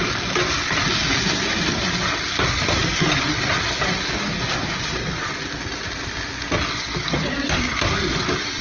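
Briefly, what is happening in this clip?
A thick tomato-and-spice mixture sizzling in a stainless steel pan as it is stirred with a wooden spoon.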